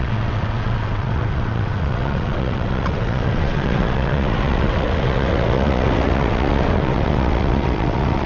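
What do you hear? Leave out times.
Steady wind rumble on the microphone of a moving bike, with road and passing-traffic noise.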